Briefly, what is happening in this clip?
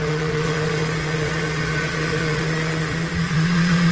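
Countertop blender with a glass jar blending a banana, almond milk and protein powder shake.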